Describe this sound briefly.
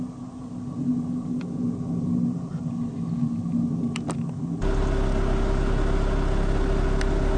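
A quiet low hum with a few faint clicks.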